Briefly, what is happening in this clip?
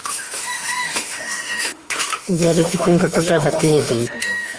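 Metal spoon stirring and scraping beaten eggs in a stainless-steel tiffin box, clinking against its sides.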